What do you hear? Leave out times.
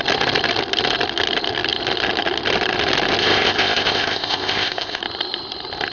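Mountain bike rolling downhill over a rough gravel road: steady tyre and wind noise with constant small rattles, and a thin steady whine running through it.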